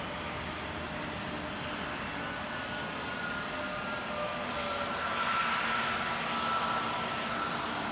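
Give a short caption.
Airbus A321neo's Pratt & Whitney PW1100G geared turbofan engines running at low taxi thrust as the airliner taxis past: a steady jet noise with a steady whine laid over it.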